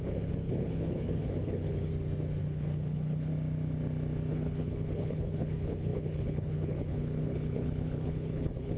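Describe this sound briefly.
Ducati 900FE's air-cooled V-twin engine running at steady cruising revs while riding.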